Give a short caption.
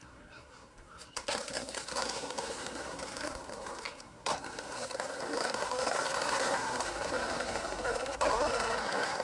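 Skateboard wheels rolling over a paved path, broken by sharp clacks of the board popping and landing.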